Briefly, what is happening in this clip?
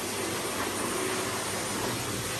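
Pet grooming blow dryers blowing a steady, loud rush of air over a Rottweiler's coat.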